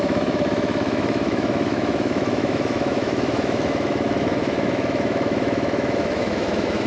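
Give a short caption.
Motorcycle engine running.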